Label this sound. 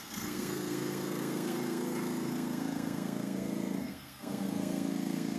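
power tool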